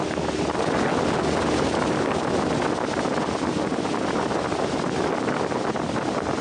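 Wind buffeting the microphone in an open boat under way, with the boat's motor running steadily underneath; the rushing gets louder about half a second in.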